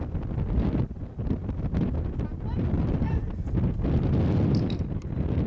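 Wind buffeting the microphone: a continuous low rumble that swells and dips unevenly.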